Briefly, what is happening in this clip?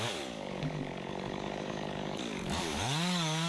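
Chainsaw cutting wood.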